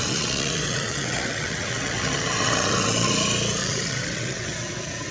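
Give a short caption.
A motor vehicle passing by.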